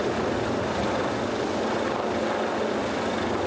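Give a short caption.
Coastguard search-and-rescue helicopter hovering close overhead while winching, a steady, loud rotor and engine din heard from the yacht's deck.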